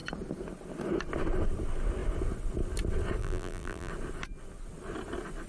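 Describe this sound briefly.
Spinning rod and reel being handled, giving scattered clicks and knocks over a steady low rumble.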